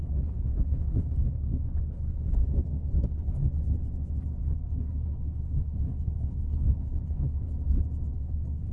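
Moving diesel locomotive heard from its cab: a steady low rumble of engine drone and wheels on the rails, with a constant hum over it.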